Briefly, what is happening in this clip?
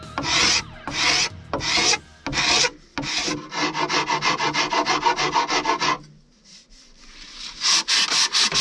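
Hand sanding of a wooden bow stave.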